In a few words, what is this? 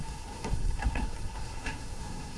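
keypad buttons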